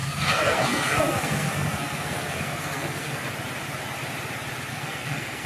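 Surf on a sandy beach: a wave breaks about half a second in and is loudest for the next second or so, then its wash runs on as a steady rush that slowly eases.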